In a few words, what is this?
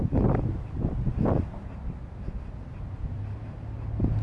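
wind noise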